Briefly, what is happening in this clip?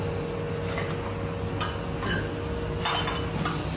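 Spoons clinking against ceramic cereal bowls: a few light, scattered clinks.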